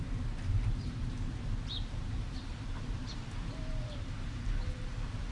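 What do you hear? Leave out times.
Thunderstorm ambience: a low, fluctuating rumble throughout.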